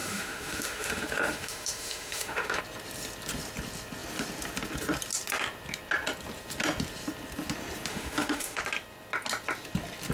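Screwdriver working the small screws out around a connector on a metal chassis: scattered light metallic clicks and taps of the blade and screws.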